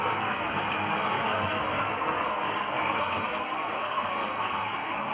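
Steady rushing rumble of a model train and its camera wagon running along the track, picked up on board.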